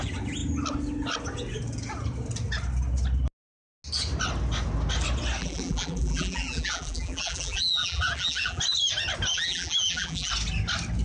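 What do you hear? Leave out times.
Chukar partridges calling: rapid clucking and chattering notes in several bouts.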